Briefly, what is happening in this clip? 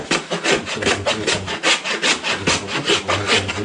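Farrier's hoof rasp filing a freshly shod horse's hoof.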